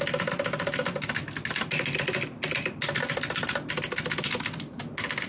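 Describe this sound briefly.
Typing on a stock Keychron C1 tenkeyless hot-swappable mechanical keyboard with no mods, a rapid stream of key clicks broken by a few brief pauses. The stabilizers are not very pingy, though the typist hears some ping in the space bar.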